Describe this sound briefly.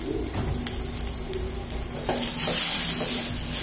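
Chicken and sauce in a wok over a gas burner, stirred with a metal spatula.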